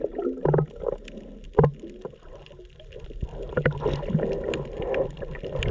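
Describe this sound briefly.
Water sloshing and gurgling around a camera moving at and below the surface, muffled while it is underwater, with scattered clicks and splashes.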